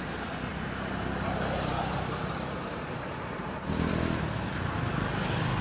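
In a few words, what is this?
motor vehicle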